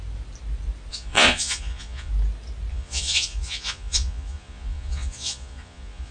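Plastic piping bag crinkling and crackling as it is squeezed, in short clusters, with one sharp click about one and a half seconds in.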